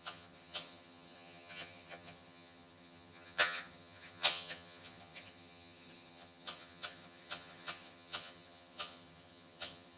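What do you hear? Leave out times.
Monroe Model K mechanical calculator's mechanism clicking as its stepped drums and gears turn.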